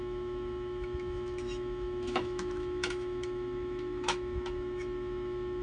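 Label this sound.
utensils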